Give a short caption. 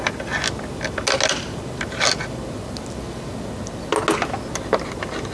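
A few faint, scattered metal clicks and clinks from hand tools: a socket on an extension and a long bolt just turned out of the top-box mounting plate being handled.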